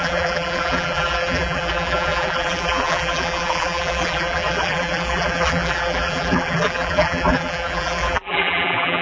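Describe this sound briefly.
Diesel engines of an excavator and an articulated dump truck running steadily at an overturned dump truck recovery.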